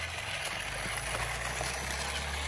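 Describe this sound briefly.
An engine running steadily with a low hum.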